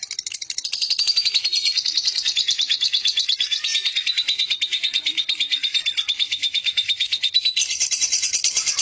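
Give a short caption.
Fischer's lovebird giving a long 'ngekek'.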